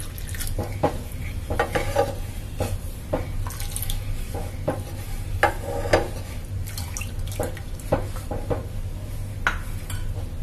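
Wooden spatula stirring milk in a metal pan, with irregular scrapes and knocks against the pan and liquid sloshing as dissolved custard powder is poured slowly into the hot milk. A steady low hum runs underneath.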